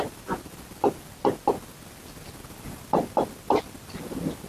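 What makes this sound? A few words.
board writing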